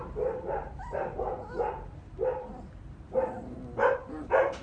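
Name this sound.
puppy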